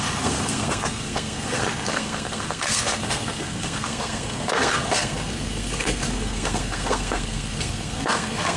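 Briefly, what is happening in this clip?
Scattered light clicks and rustles of a Pokémon theme deck's packaging being opened carefully by hand.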